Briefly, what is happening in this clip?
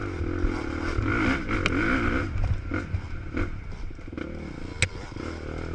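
KTM enduro dirt bike engine being ridden.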